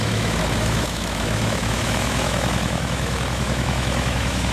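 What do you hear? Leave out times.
The twin six-cylinder inline de Havilland Gipsy engines of a Dragon Rapide biplane running on the ground, with a loud, steady engine and propeller drone.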